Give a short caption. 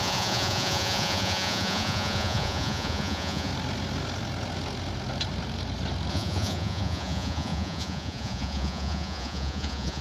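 XCMG LW300KN wheel loader's diesel engine running steadily under load as it dumps, travels and scoops soil.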